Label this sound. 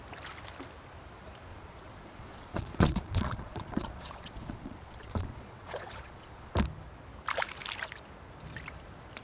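fish splashing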